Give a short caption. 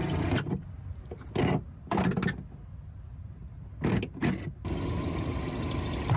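Cordless drill boring holes through the camper's overhang panel and flashing, the motor running in a series of short bursts that start and stop several times.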